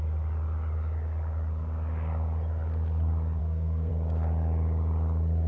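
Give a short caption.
Mooney M20 single-engine propeller plane flying overhead.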